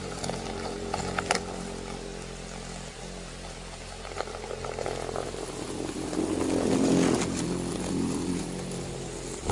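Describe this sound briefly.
Machine running with a steady low hum and scattered knocks, captioned as a rock drill at work underground.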